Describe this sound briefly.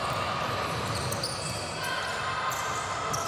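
Basketball game noise: a ball bouncing on the court, with scattered short high squeaks and a background of voices, at a steady level.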